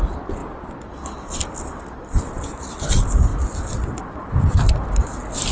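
Footsteps of a person walking over rocks and grass: irregular soft thumps with light clicks and crunches.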